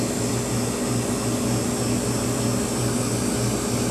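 Ice-O-Matic ICE0520HA3 ice machine running: a steady low mechanical hum with a drone that beats about twice a second.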